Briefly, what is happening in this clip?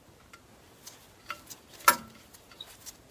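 Scattered light metallic clicks and taps from hands working the control levers inside a Massey Ferguson 35 hydraulic lift cover.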